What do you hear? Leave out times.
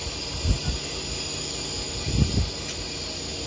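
Caterpillar 303 mini excavator running under load as it hoists a heavy stone on a sling.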